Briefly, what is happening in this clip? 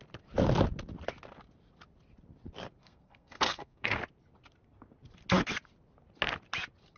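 Scattered metallic clinks, knocks and scrapes as a Samsung washing machine's stainless drum is dismantled with hand tools, its metal drive flange prised off.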